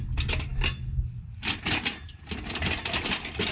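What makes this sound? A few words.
engine hoist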